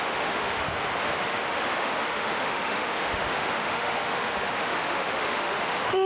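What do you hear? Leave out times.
Steady rushing of a river cascading over rocks at a cave mouth.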